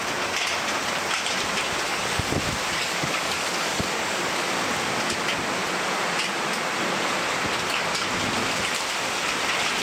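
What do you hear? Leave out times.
Heavy wind-driven rain in a violent storm: a dense, steady hiss and patter of drops, swelling and easing a little.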